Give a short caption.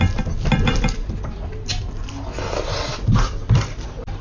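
Close-miked eating by hand: fingers mixing and scraping rice and gravy on a steel plate, with frequent clinks and scrapes, and wet chewing of mouthfuls of rice.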